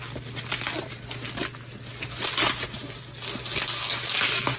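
Bubble wrap crinkling and crackling as it is pulled off a package by hand, in irregular bursts that are loudest near the end.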